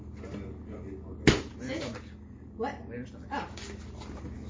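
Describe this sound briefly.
Scattered sharp knocks and clicks from movement and handling in a small tiled room.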